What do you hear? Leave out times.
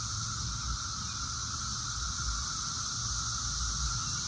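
Chorus of Brood X periodic cicadas: a steady, unbroken droning hum with a higher, hissing tone above it.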